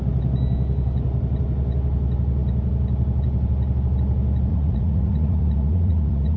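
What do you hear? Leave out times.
Semi truck's engine running steadily as heard from inside the cab, with road noise.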